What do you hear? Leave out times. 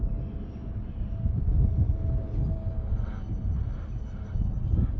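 Twin electric ducted fans of a UMX A-10 Thunderbolt II RC jet in flight.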